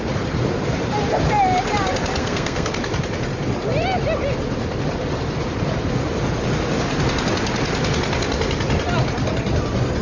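Loud, steady rattling rush of noise while riding a moving fairground ride, the air and motion buffeting the phone's microphone. A few short rising and falling vocal cries break through it, about one and a half and three and a half seconds in.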